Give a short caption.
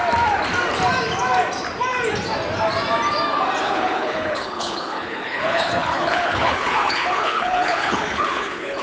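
A basketball being dribbled on a hardwood gym court, with the thuds of the ball heard among many overlapping crowd and player voices in the reverberant gymnasium.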